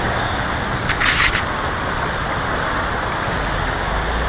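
Steady rush of flowing river water, with a short rustle about a second in.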